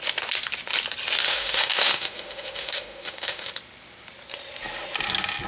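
Small plastic packaging bag crinkling as it is handled and emptied, in quick crackles for the first few seconds, dying down about four seconds in, then crackling again near the end.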